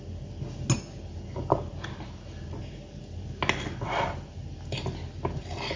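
Metal fork clinking and scraping against a plate while cutting into soft mango, a few separate light clicks over several seconds.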